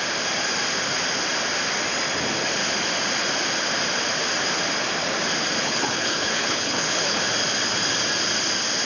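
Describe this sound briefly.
Steady, loud din of a natural-rubber (SVR10) crumb-rubber processing line: electric motors, conveyors and rolling mills running together, with a constant high whine over the noise.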